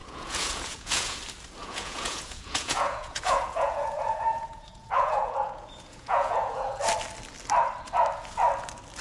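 Hunting dog barking in a run of about seven barks, starting about three seconds in, deep and full for a small dog: the bay of a dog that has roused a wild boar. Footsteps crunch through dry leaves and twigs throughout.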